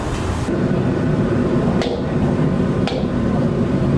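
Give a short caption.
Metal spatula clanging and scraping against a wok as rice noodles for pad thai are stir-fried, with sharp irregular strikes over the steady roar of the gas wok burner.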